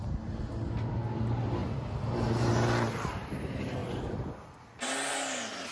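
A diesel pickup truck accelerates at full throttle down a drag strip. Its engine note is loudest about two and a half seconds in, then fades as it runs away. After a cut about four and a half seconds in, another diesel pickup's engine revs up and back down once.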